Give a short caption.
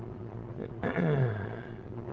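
LG front-load washing machine running with a steady, even hum, really quiet now that its four shipping bolts are out and the drum floats freely.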